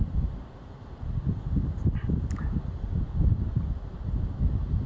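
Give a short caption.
Wind buffeting a camera microphone outdoors: an uneven, gusty low rumble that rises and falls.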